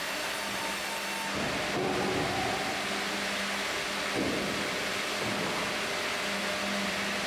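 Sawmill machinery running steadily: a tandem band saw line and a hydraulic log carriage, with a steady hum throughout and a low rumble from about one to four seconds in as the carriage travels along its rails.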